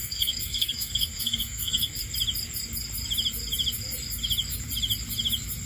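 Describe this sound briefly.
A night chorus of crickets and other insects.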